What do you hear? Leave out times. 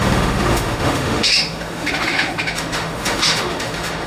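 Budgerigar giving a few short, sharp chirps.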